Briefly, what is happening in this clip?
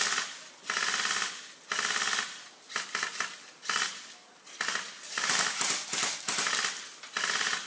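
Airsoft guns firing in repeated short rapid bursts of shots, with brief pauses between the bursts.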